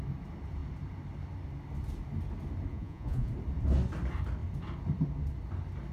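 Cabin running noise of a class 321 electric multiple unit under way: a steady low rumble of wheels on rails. It swells into a louder jolt with a few knocks about three and a half seconds in.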